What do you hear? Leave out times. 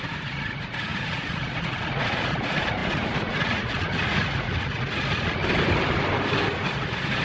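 Large wood lathe running with a steady motor hum while a hand-held turning tool cuts into the spinning wooden vase blank, a continuous scraping cut as shavings come off.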